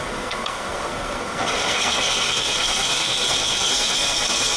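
A few small clicks, then, about one and a half seconds in, a steady scratchy rasp with a slight even pulse: a hand-plane iron being rubbed in small swirls on a diamond sharpening plate to hone its edge.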